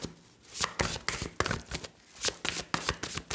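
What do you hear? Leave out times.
Tarot cards being shuffled and handled: a long run of quick, irregular soft flicks and taps.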